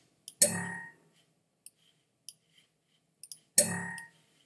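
Computer mouse clicking as folders are dragged between Finder windows. Twice, about three seconds apart, a louder short sound with a sharp start dies away within about a second.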